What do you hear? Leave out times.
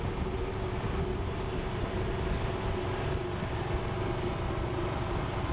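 Motorboat engine running steadily under way, with water rushing along the hull and wind noise.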